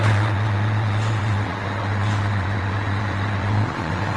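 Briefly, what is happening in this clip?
Heavy fire-truck diesel, a Detroit Diesel Silver 92 two-stroke, running as the pumper pulls out.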